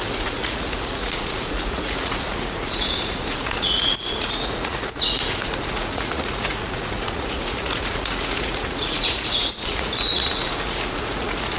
Soundscapes > Nature
Forest. Birds. Rain. Light rain
Forest, Birds, Rain